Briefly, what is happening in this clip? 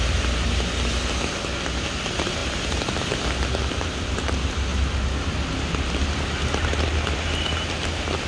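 Steady rain falling on wet paving and leaves, with many small drop ticks over an even hiss and a low rumble underneath.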